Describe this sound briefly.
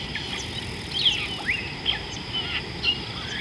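Wild birds giving many short chirps and calls, scattered through the whole stretch, over a steady high insect drone.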